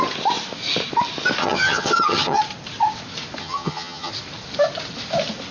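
Four-week-old Border Collie puppies whimpering and yipping during play: many short, high squeaks, some falling in pitch, over scratchy rustling.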